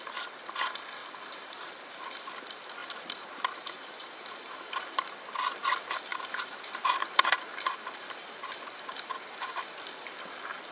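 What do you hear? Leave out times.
Underwater crackling: a dense, irregular patter of small clicks and pops picked up by a camera in its underwater housing.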